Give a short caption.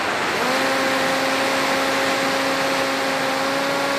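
Electric motor and pusher propeller of an FX-61 flying wing whining in flight, heard from the onboard camera under a steady rush of wind over the microphone.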